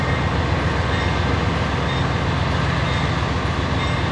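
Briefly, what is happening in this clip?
An engine idling steadily with a low hum.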